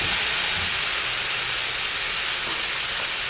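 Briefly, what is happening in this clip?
Cubed squash and vegetables sizzling steadily in a stainless steel frying pan as they sauté. A slotted spatula stirs them, knocking and scraping against the pan irregularly.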